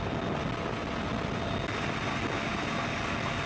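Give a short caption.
Helicopter cabin noise in flight from a UH-1Y Venom: a loud, steady din of rotor and turbine with a constant high whine running through it. The sound shifts abruptly a few times where the footage is cut.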